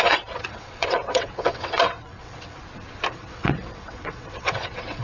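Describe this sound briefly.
Scattered small clicks, taps and rattles of hands and pliers working at a wiring harness and its plastic bracket.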